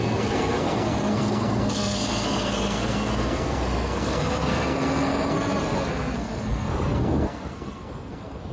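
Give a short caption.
Volvo B7TL double-decker bus's 7-litre six-cylinder diesel pulling away and accelerating past, its pitch climbing again and again through the gears.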